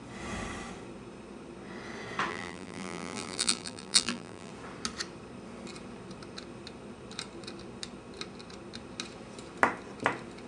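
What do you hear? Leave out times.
Scattered small clicks and taps of a metal needle oiler and small parts being handled inside an open Bolex D8L 8mm cine camera.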